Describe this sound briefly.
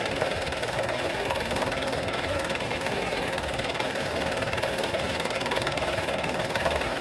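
Film projector running steadily: an even motor hum with the mechanical rattle of the film being pulled through.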